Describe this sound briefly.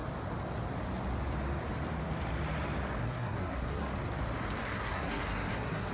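Steady outdoor rumble and hiss.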